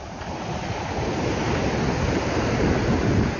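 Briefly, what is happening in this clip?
High surf breaking on a beach.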